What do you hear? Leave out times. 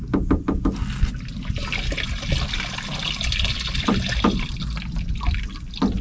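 Water running from the spigot of a plastic water jug into a bottle. A few clicks and knocks of handling come first.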